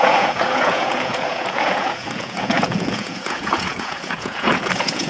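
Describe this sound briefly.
Mountain bike riding down a rocky singletrack: tyres crunching over dry leaves, dirt and stones, with the bike rattling and knocking over bumps.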